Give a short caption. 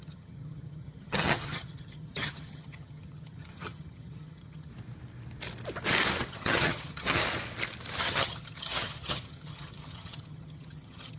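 Fabric cat play tunnel crinkling and rustling in short bursts as a hand and kittens push against and move through it. It starts with a couple of crisp crackles.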